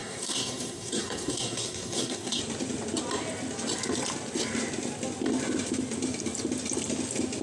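Water poured from a steel tumbler into gram flour in a clay bowl and stirred by hand into bajji batter, with many small taps and clicks of the tumbler against the bowl.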